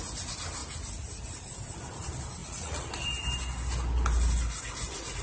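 Pencil scratching on drawing paper in quick, faint back-and-forth shading strokes, darkening the tone.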